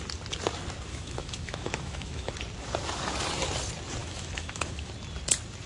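Rustling and crunching of wet leaf litter underfoot, densest about three seconds in, among scattered light taps and drips, over a low rumble.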